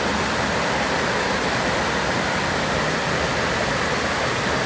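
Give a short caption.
Shallow rocky stream running over small cascades: a steady, even rush of water.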